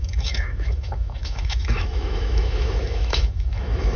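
Small objects being handled on a workbench: two sharp clicks about a second apart in the second half, over a faint low hum.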